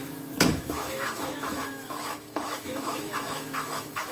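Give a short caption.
Wooden spoon stirring thick moong dal halwa in a nonstick pan, scraping and knocking against the pan.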